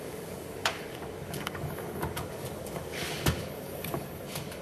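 A few light clicks and taps of metal as hands handle the split NV241 transfer case housing and its parts, the sharpest about three and a half seconds in.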